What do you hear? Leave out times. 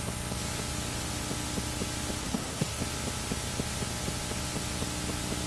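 Super-8 film projector running: a faint steady motor hum with rapid light clicking.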